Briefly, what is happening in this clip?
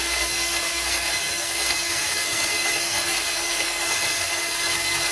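Cordless drill running at a steady speed with a constant whine, its bit grinding into glass while water from a garden hose trickles over the cut.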